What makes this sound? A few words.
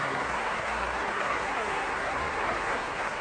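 audience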